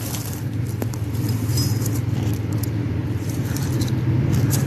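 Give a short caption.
Rustling and crackling of dry grass and leaves as someone moves through undergrowth.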